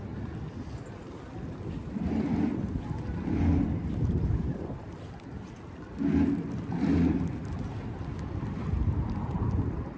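Wind buffeting the microphone over a steady outdoor noise, with four short louder swells, two in the first half and two close together later.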